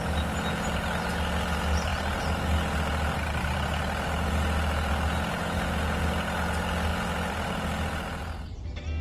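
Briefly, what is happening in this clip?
Tractor engine running steadily with a low hum.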